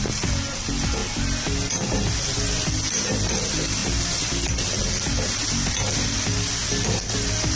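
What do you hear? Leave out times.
Chopped onions sizzling in hot oil in a steel kadhai, with a metal spatula scraping and clinking against the pan now and then as they are stirred. The onions are being fried until they turn red-brown.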